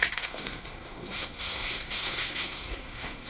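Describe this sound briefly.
Aerosol spray can spraying in bursts: a few short sprays with one slightly longer one.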